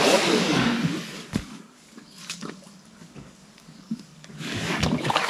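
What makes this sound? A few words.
water splashing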